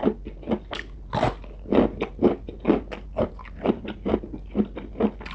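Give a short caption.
Close-miked chewing of crunchy raw vegetables.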